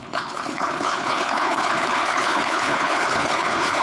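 Audience applauding: many hands clapping together, building up over the first second and then holding steady.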